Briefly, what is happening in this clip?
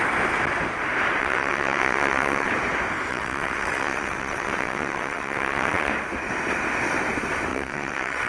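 Wind rushing over the microphone of a camera on a moving bicycle, rising and falling, with the noise of road traffic underneath.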